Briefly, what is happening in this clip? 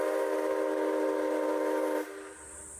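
Whistle of the C12 class steam locomotive C12 167 blowing one long blast of several tones sounding together.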